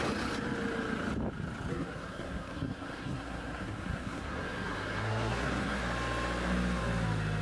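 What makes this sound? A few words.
vehicle engine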